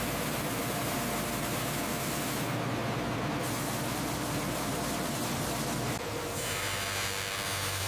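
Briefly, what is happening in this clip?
Steady factory machine noise: an even hiss over a low hum.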